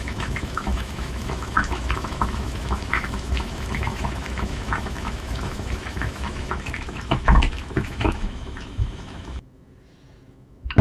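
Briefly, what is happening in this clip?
A pot of mushroom and seaweed broth simmering on the stove, bubbling with many small pops and drips.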